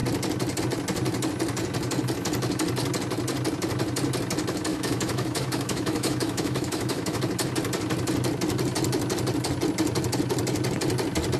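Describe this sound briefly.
CNY portable computerised embroidery machine stitching steadily: a fast, even run of needle strokes over the hum of its motor.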